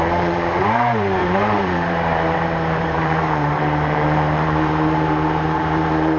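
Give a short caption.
Outboard water-jet motor pushing an inflatable boat upriver, heard from on board over rushing river water. It runs at a steady pitch.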